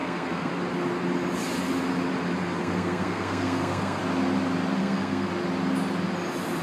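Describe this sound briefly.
Fleet H metro train standing at the platform, its onboard equipment humming steadily.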